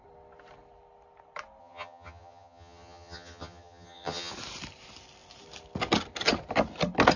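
Packaging being handled during an unboxing: a few light clicks, a brief rustle, then a run of loud, sharp crinkles and crackles from clear plastic bags and the cardboard box insert.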